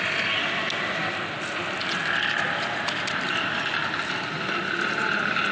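Puppies whimpering softly in drawn-out high-pitched whines, strongest about five and a half seconds in, with scattered clicks and rustles of paws in dry leaves and gravel.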